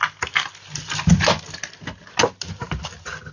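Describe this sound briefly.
Plastic wrap crinkling and cardboard scraping as a shrink-wrapped flat item is worked out of a cardboard box, with irregular sharp knocks and clicks.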